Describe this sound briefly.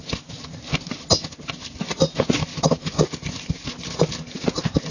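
Kitchen prep sounds: scattered clicks and knocks of metal and glass as cooked red beans are handled in a steel colander and mashed beans are pressed through a wire sieve into a glass bowl.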